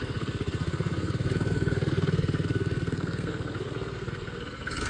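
Diesel tractor engine running, its rapid firing pulses growing louder to a peak about two seconds in and then easing off. A short noisy burst comes near the end.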